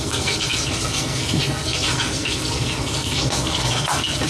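Coconut shrimp frying in hot oil, sizzling and crackling steadily, with two sharp clicks about three and a half and four seconds in.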